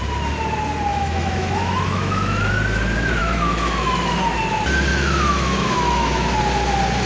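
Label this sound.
siren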